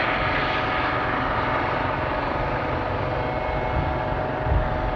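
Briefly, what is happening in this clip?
Parked military helicopter with its turbine engines running on the ground: a steady whine under a rough low rumble, swelling and easing a few times.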